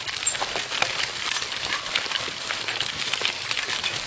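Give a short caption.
Bicycle tyres rolling over a gravel track: a steady crackling hiss with frequent small clicks and a few sharper knocks.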